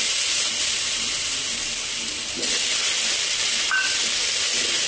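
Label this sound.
frying food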